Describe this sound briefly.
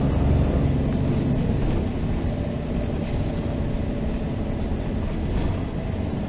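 Six-cylinder diesel engine of a MAN NG 313 articulated city bus, heard from inside the passenger cabin while driving. The engine note swells and falls and steps in pitch several times.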